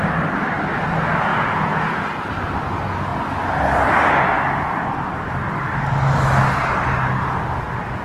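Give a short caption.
Road traffic passing close by on a city street: vehicles going past one after another, each swelling and fading.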